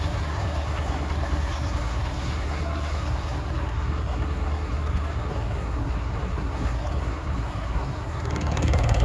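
Narrowboat engine running steadily at low revs, a constant low hum that gets a little louder near the end.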